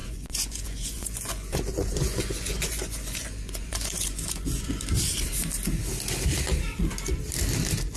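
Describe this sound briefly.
Clear plastic cello-pack wrapper crinkling and trading cards rustling against each other as they are sorted by hand: a run of small, sharp clicks and rustles.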